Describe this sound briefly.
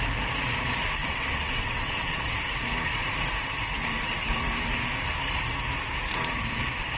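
Dirt bike engine running on a rough woods trail, its revs rising and falling as the rider works the throttle, under steady wind and riding noise.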